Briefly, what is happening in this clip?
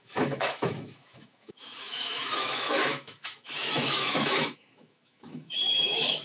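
Wooden cabinet panels being handled and fitted: a string of irregular knocks and thuds with stretches of scraping and sliding, and short pauses between.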